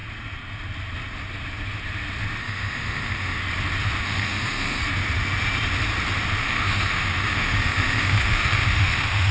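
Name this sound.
wind noise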